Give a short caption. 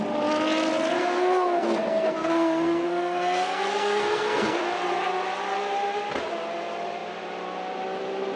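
Ferrari FXX K EVO V12 race engines accelerating hard out of a corner one after another.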